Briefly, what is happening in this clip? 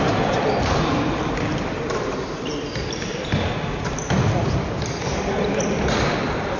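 Basketball bouncing on a sports-hall floor as players dribble and move during a game, with repeated sharp bounces among players' voices and shouts echoing in the hall.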